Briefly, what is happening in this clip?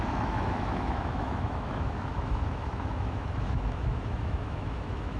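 Outdoor rumble of wind buffeting a phone's microphone, mixed with steady traffic noise from cars.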